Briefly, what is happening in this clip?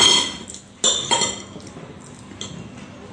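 Metal spoon scraping and clinking against a ceramic bowl while eating rice, with a few sharp clinks.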